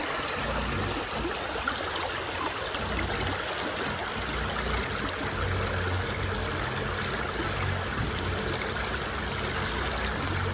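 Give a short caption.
Shallow river water flowing and splashing over a submerged stone weir, a steady rushing babble.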